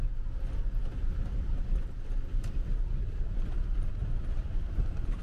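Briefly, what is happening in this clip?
Converted school bus driving on a rough gravel road, heard from inside the cab: a loud, uneven low rumble of engine and road.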